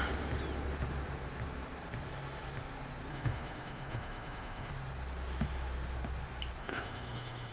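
A cricket trilling steadily in the background: a high, rapidly pulsing chirp that runs on without a break, over a faint low hum.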